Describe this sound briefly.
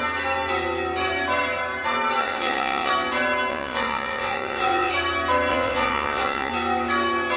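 A ring of church tower bells being change-rung: the bells strike one after another in continuous rows, each row stepping down in pitch from the highest bell to the lowest.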